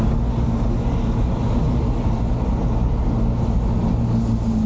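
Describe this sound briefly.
Small cargo truck's engine heard from inside the cab while driving, with a steady low rumble of the road under it. The engine's pitch rises and falls a few times early in the stretch.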